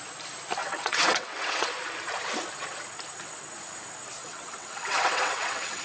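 Macaques swimming and paddling in pool water, with soft lapping and sloshing. A couple of sharp splashy slaps about a second in, and a brief wash of splashing near the end.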